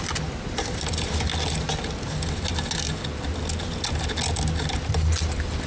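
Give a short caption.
Scattered small clicks, taps and rustles of hands handling wiring and parts inside a cassette deck's metal chassis, with a few short squeaks that fall in pitch, over a faint steady low hum.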